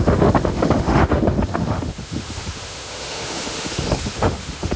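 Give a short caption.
Strong gusty wind buffeting the microphone.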